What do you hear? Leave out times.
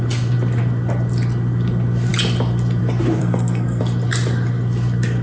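Wet chewing and squishing of seafood, with scattered small clicks and snaps as crab and shrimp shells are picked apart by hand. A steady low hum runs underneath.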